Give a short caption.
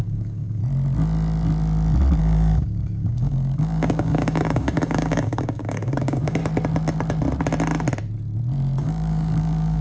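Aiwa 5.25-inch woofer in a small cardboard box playing loud bass notes that step between a few low pitches in a repeating pattern. The cardboard box buzzes and rattles along with the bass, and the rattle drops out briefly several times.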